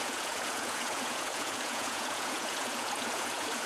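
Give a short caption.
Shallow stream running over rocks, a steady rush of water, with a few faint clicks from cookware being handled.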